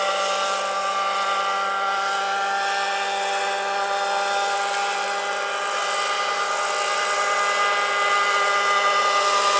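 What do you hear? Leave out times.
Combustion-engined RC scale model of a Sikorsky HO3S-1G helicopter in flight, its engine and rotor giving a steady, high-pitched buzz.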